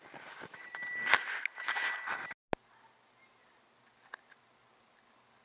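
Handling knocks and rustling of a camera being moved, with a steady high tone for about two seconds and one louder knock. The sound then cuts off abruptly to faint room tone with a couple of small ticks.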